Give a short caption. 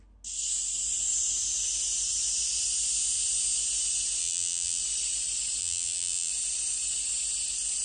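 Airbrush spraying over wet alcohol ink.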